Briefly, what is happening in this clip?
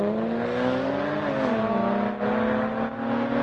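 Car engine accelerating hard through the gears. Its note climbs steadily.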